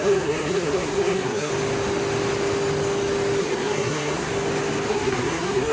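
Glass furnace burner and air blower running: a steady rushing noise with a constant hum.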